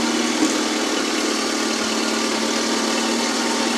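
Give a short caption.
Forklift engine running steadily while its hydraulics raise the forks with the small jeep on them, a steady drone.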